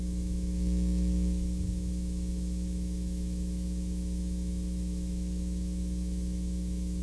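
Steady electrical mains hum with a layer of hiss. No other sound stands out above it.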